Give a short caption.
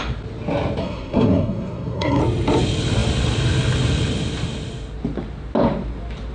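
Metal tools handled on a workbench: a few sharp clinks and knocks.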